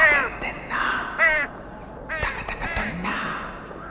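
Several short bird calls in the background, each dropping in pitch, about a second apart.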